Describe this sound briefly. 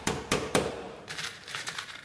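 Hammer driving copper nails into a new wooden boat transom.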